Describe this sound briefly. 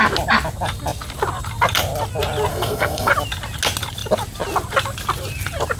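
A flock of chickens, ducks and geese calling around the feeder, with geese honking, over a quick, uneven run of sharp clicks and taps.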